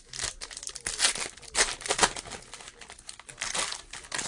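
The foil wrapper of a football trading card pack crinkling in bursts as the pack is torn open and the cards are pulled out. The crinkling is loudest from about a second in and again near the end.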